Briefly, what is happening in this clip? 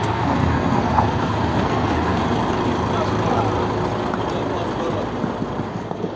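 Voices of a crowd of ferry passengers chattering over a steady low engine rumble.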